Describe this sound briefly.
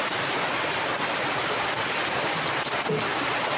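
Heavy rain falling steadily on a flooded yard and its standing water.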